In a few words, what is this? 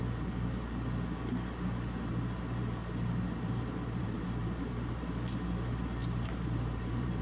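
lipstick tube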